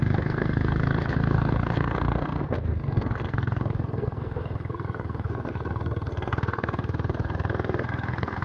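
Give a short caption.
Royal Enfield Bullet motorcycle's single-cylinder engine running steadily while riding along a road.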